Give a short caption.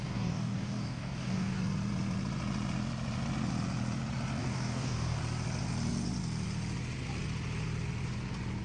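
Diesel engine of a loaded Condor dump truck running and pulling away under load.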